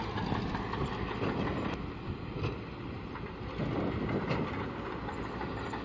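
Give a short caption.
Small crawler bulldozer's diesel engine running under load as it pushes soil, with its steel tracks clanking.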